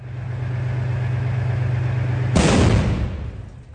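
Russian T-90M tank's diesel engine running steadily, then its 125 mm main gun fires once about two and a half seconds in: a loud blast that dies away over about a second while the engine keeps running.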